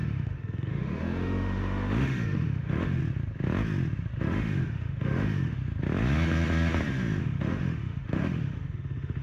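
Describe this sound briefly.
KTM Duke 390's single-cylinder four-stroke engine through an Akrapovič exhaust, idling steadily after a fresh start.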